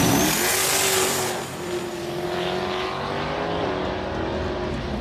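A black SN95 Ford Mustang launching hard at a drag strip, the engine at full throttle. The start is loudest and harshest. The engine note then climbs steadily and fades as the car pulls away down the track.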